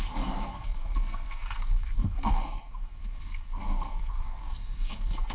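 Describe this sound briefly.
Water sloshing and gurgling around a small boat, with scrapes and knocks close to the microphone over a steady low hum.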